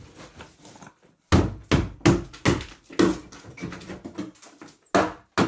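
Repeated hammer blows, about two to three a second, starting about a second in, knocking apart the wooden framing of a bar counter during demolition.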